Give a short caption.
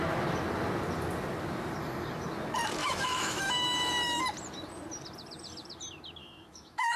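A white broiler-type rooster crowing.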